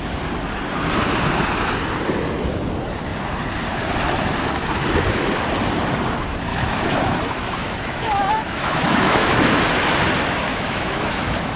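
Small waves breaking and washing up a sandy beach, the surge swelling every few seconds, with wind rumbling on the microphone.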